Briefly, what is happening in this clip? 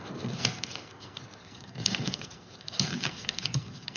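Hands wiping and rubbing the plastic fan blades and shroud of a graphics-card cooler dry of silicone spray: irregular scratchy rubbing with small clicks and plastic crinkling, pausing briefly a couple of times.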